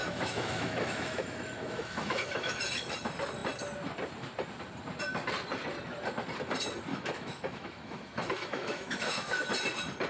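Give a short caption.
Passenger coaches of a Bangladesh Railway intercity train rolling past close by. The wheels clack over the rail joints and squeal against the rails, over a steady rolling rumble.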